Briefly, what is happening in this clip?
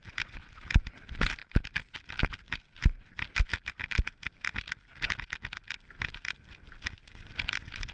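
Snow crackling and scraping under a rider's edges while descending a powder slope, in a dense, irregular run of crunches, with wind noise rumbling on the camera's microphone.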